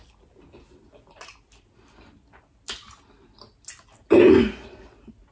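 Person chewing a mouthful of birria beef taco, with soft, wet mouth clicks. About four seconds in there is one short, much louder mouth noise.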